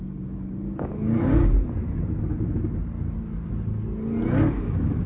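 Chevrolet Camaro ZL1 1LE's supercharged 6.2-litre V8 heard from inside the cabin, running under a steady drone and revving up twice, its pitch rising each time, with a sharp click about a second in.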